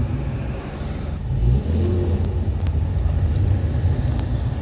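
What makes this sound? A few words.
car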